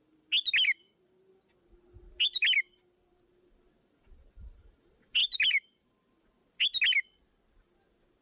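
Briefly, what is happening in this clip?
Sooty-headed bulbul lure call.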